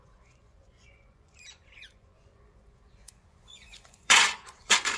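Small birds chirping faintly in the background, then two loud, short rushes of noise about four and five seconds in, half a second apart.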